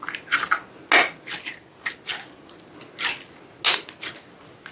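Glossy orange slime squeezed and stretched between the hands, giving irregular sticky clicks and pops of trapped air. The two loudest pops come about a second and a half and about three and a half seconds in.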